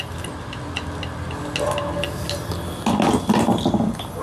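Screwdriver working loose the housing screws of an electric power-steering motor, a run of small metallic ticks. Around three seconds in come a few louder metal clinks and knocks as the motor and tool are handled.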